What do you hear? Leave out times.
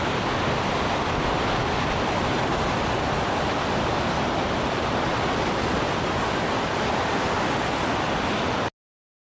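Ocean surf, a steady rushing wash of waves with no distinct breaks.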